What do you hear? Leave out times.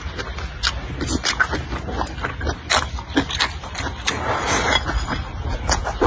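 Close-miked chewing of rice, pork and greens, with frequent short sharp clicks and wet mouth sounds.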